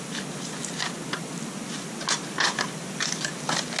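Handling of bedding plants: several short, sharp clicks and rustles as annuals are pulled from thin plastic nursery cell-pack flats and tossed into holes in the soil, the loudest click about two seconds in.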